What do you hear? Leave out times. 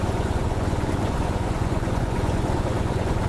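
Aircraft engine and propeller of a replica Spirit of St. Louis running steadily, heard from inside the fabric-covered cabin.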